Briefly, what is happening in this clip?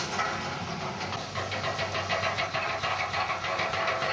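New Holland demolition excavator at work: its diesel engine drones steadily while the arm tears into a brick-and-concrete building.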